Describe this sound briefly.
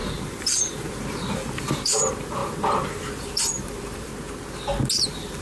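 Naked songbird nestlings begging with thin, high-pitched peeps that come irregularly.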